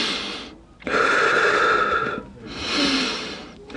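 A person breathing in and out in regular, drawn-out breaths, about one every second.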